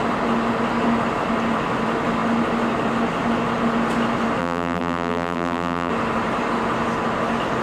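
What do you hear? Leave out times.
Diesel locomotive's MTU 4000 engine idling steadily while the locomotive stands still.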